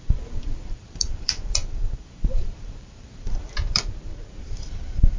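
Scattered sharp clicks and a few dull knocks of small tools and parts being handled on a repair bench: three quick clicks about a second in, another near the middle.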